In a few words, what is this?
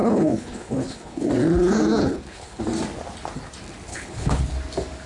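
puppies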